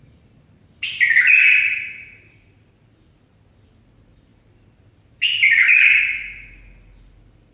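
A caged songbird sings two short warbled phrases about four seconds apart, each lasting about a second and a half.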